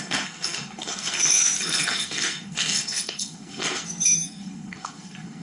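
Plastic hardware bag rustling and crinkling as it is opened, with small metal parts (bolts, washers, an Allen key) clinking in the hand. A sharp click about one and a half seconds in is the loudest sound, and the noise thins out over the last second or two.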